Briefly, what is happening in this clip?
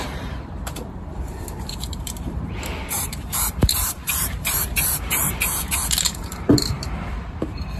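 Aerosol spray paint can spraying.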